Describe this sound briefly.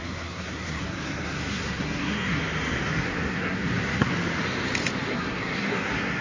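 Engine of a passing vehicle.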